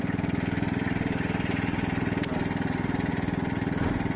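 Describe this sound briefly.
Small boat engine idling steadily with an even, fast chugging.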